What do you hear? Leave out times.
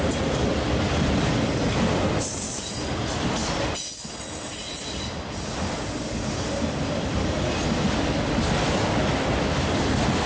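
A long string of autorack freight cars rolling past close by: a steady rumble and rattle of steel wheels on rail.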